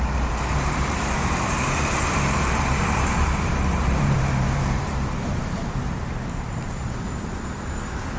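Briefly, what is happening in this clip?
Street traffic: car engines running and vehicles driving past.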